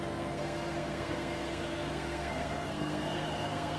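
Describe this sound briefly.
John Deere 325G compact track loader running at high engine speed with its FAE forestry mulching head spinning free: a steady mechanical drone with a whine that slowly rises in pitch as it grows louder.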